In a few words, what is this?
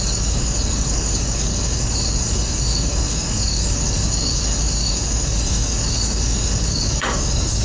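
insects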